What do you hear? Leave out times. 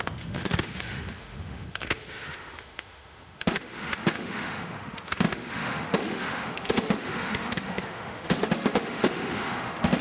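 Aerial fireworks display.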